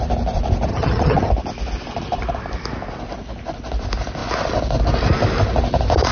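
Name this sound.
pencil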